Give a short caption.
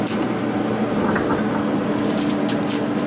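Kitchen scissors snipping fresh herbs into a granite mortar, with short, sharp snips coming irregularly throughout. Under them runs a steady low hum.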